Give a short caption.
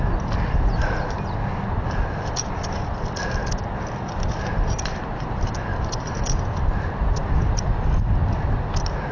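Wind buffeting a body-mounted microphone, with scattered light metallic clicks of carabiners and quickdraws being handled on the rock.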